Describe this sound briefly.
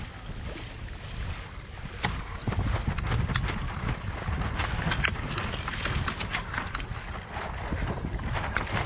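Wind buffeting the microphone over the splashing and slapping of lake water against the hull of a Laser Pico sailing dinghy under way.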